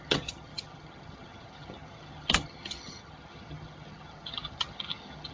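Scattered light clicks and taps of a flat-bladed screwdriver working against the plastic spring tabs and bezel of a door-mounted power window switch as it is pried out of the panel, the loudest click about two seconds in.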